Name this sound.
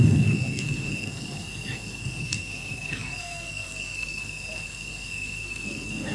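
thunder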